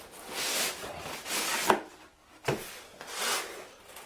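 Cardboard rubbing on cardboard in several long swishes as a snug white outer sleeve is slid off a boxed hand plane, with a couple of short knocks about two and three seconds in as the box is handled on the wooden workbench.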